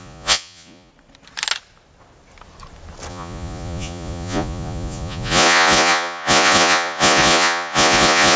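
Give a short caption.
CZ Scorpion EVO 3 9mm pistol-caliber carbine fired semi-automatic in quick strings.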